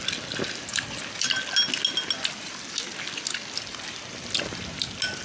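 Tableware at a meal: scattered light clicks and taps of utensils against bowls and plates, with a cluster of brighter, ringing clinks about two seconds in.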